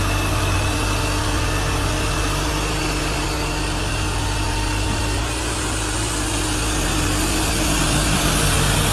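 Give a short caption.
Diesel engine of a wheeled excavator running steadily while its grapple handles logs, a low engine hum whose note shifts slightly a few times.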